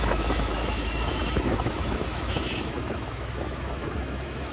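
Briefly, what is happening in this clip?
Road and wind noise from riding a scooter in heavy highway traffic, with vehicle horns honking several times.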